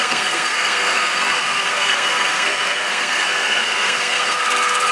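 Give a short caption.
Wickman 1-3/4" six-spindle automatic screw machine running after being switched on: a steady mechanical hum of its motor and turning spindles.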